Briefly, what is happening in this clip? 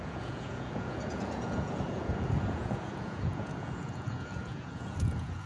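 Steady outdoor background noise.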